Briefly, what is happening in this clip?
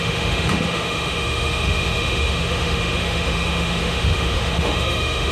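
A tow truck's engine idling steadily.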